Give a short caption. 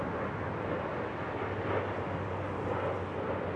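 A Lockheed C-130 Hercules's four turboprop engines at takeoff power as it rolls down the runway and climbs out: a steady low propeller hum over a broad rush of engine noise.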